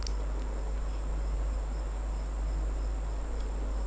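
Steady background noise: a low electrical hum and hiss with a high, thin whine and a faint pulsing chirp above it, and a short click about a quarter second in.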